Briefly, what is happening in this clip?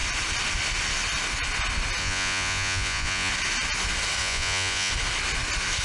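Pressure washer cleaning concrete: a steady machine hum under the rushing hiss of high-pressure water from a spinning surface cleaner.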